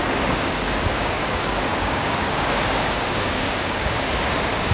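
Steady hiss of a breeze through the surrounding trees and bushes, with low gusts of wind buffeting the microphone starting just before the end.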